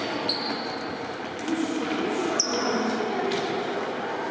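Futsal ball being kicked and bouncing on a hard sports-hall floor, a few sharp knocks about a second apart, with short high squeaks of indoor shoes on the court. Players' and spectators' voices echo in the large hall throughout.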